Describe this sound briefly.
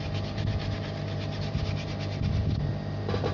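A steady mechanical hum, with clusters of sharp clicks and light scraping and rubbing as a small hand tool works on a circuit board's surface.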